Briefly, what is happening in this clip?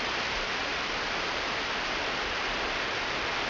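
A large waterfall rushing: a loud, steady, even noise that does not change.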